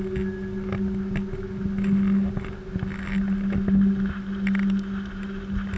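A steady low mechanical drone, like a motor running, with a few scattered knocks, the loudest about three and a half seconds in.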